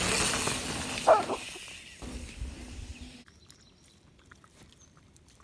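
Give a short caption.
Santa Cruz Nomad mountain bike riding past on a dirt trail.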